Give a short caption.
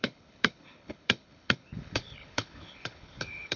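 Wooden stakes being driven into the ground with a hatchet.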